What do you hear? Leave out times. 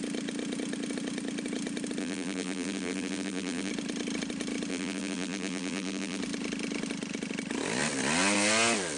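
CRRC Pro GP50R 50cc single-cylinder two-stroke gas engine turning a Mejzlik 22x8 propeller on a test stand.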